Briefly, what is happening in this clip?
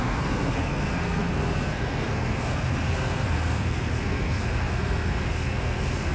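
City street traffic around buses: a steady engine and traffic rumble from buses and cars.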